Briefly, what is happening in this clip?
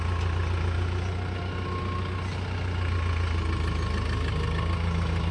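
Tractor diesel engine running steadily, heard from the driver's seat beside its upright exhaust.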